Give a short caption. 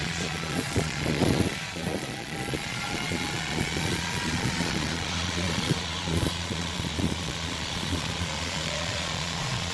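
Engine of a loaded rice-hauling carrier (cộ lúa) running steadily as it drives across the harvested paddy, with scattered short knocks from the machine.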